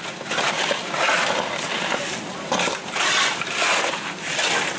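Several steel shovels scraping and digging into wet mud and gravel, in repeated gritty strokes about once a second.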